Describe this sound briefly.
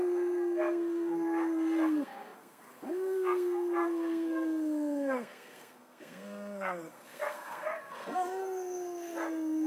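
A Rhodesian Ridgeback–Boxer mix dog howling.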